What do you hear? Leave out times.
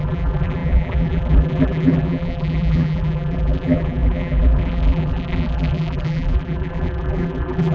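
Car driving at low city speed, heard from inside the cabin: steady engine and tyre rumble with some wind noise.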